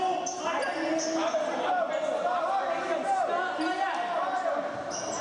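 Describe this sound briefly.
Futsal match sounds echoing in a large sports hall: a ball being kicked and bouncing on the wooden court in short sharp strikes, over a steady mix of voices calling out.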